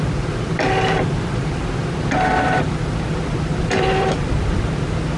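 Bernina Deco 500 embroidery-only machine in trial mode: the embroidery arm's motors move the hoop around the outline of the design without stitching. The moves come as four short whirs about a second and a half apart, over a steady low hum.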